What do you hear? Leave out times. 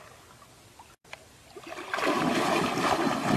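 Shallow water splashing as a person wades through it and strikes at the surface with a long stick.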